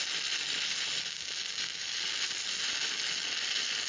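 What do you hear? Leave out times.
Stick (MMA) welding arc running steadily as an electrode lays a bead on a steel bar.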